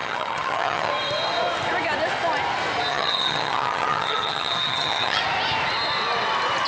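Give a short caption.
Busy volleyball tournament hall: many voices of players and spectators talking and calling out, with volleyballs being hit and bouncing on the hardwood courts. Short, high referee whistle blasts sound several times.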